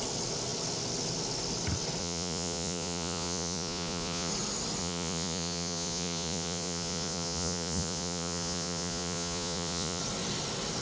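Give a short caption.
Belt-driven wood lathe running while a hand chisel cuts a spinning wooden blank into a handle, giving a steady, high-pitched cutting noise over the hum of the drive, with a few light knocks.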